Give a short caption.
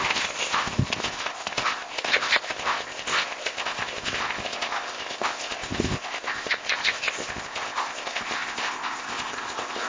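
Hoofbeats of a saddled Quarter Horse mare loping around a sand round pen, a running patter of short, irregular beats on soft footing.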